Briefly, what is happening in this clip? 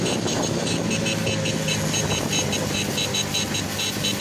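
Tractor engines running steadily as the convoy drives along, with a fast, even ticking over the engine note.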